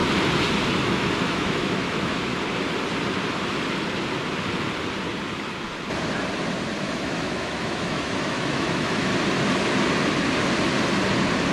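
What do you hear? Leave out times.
Steady rush of sea surf breaking on rocks.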